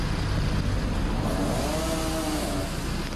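An engine running steadily, with one brief rise and fall in pitch about one and a half seconds in.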